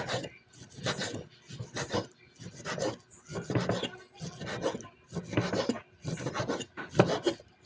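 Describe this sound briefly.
Cleaver slicing raw beef on a round wooden chopping board.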